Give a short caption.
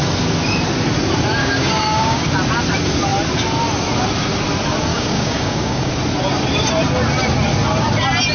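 Busy street ambience: a steady rumble of road traffic under the scattered chatter of a crowd of people.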